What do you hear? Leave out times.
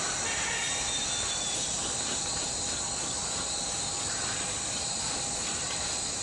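Steady high insect chirring.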